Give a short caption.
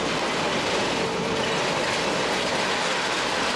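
Stationary scrap-handling crane working, its hydraulic drive humming steadily while its orange-peel grapple digs into a pile of scrap metal with continuous clattering and scraping of metal on metal.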